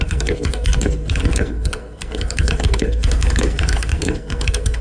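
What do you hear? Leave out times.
Fast, steady typing on a mechanical keyboard fitted with XDA-profile Coral Sea keycaps, at about 80 words a minute. It is a continuous run of key clacks with a few short pauses.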